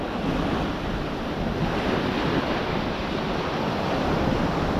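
Waves breaking and washing up on a sandy beach in a steady rush, with wind buffeting the microphone.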